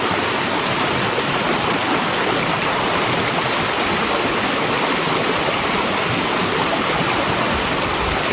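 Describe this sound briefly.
Steady rush of flowing water in a shallow, rocky creek, with the swish of legs wading through it.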